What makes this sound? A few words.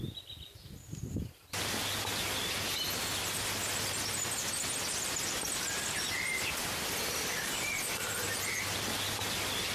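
ambience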